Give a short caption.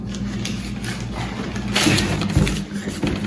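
A paper note being handled and unfolded.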